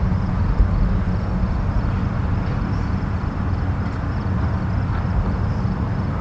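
Steady low hum and rumble of a car rolling slowly, heard from inside the cabin, with a faint high pulsing chirr in the background.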